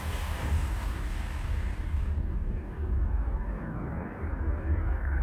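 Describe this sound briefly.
A loud, steady low rumbling drone with a hiss of noise above it, an ambient noise soundscape.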